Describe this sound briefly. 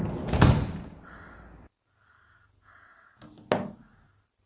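A door banging in a small tiled bathroom.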